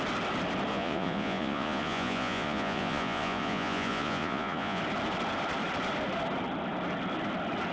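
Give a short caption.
Motorcycle engines running very loud and without a break, so loud that the phone microphone overloads into a steady, distorted din.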